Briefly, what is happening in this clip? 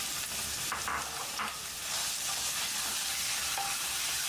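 Raw chicken mince hitting hot oil in a kadhai with chopped garlic, ginger and green chilli.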